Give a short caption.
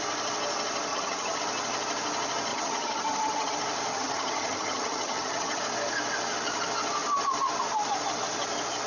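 Slitting saw on a Kearney & Trecker horizontal mill cutting through an aluminum water neck, a steady high hissing whine.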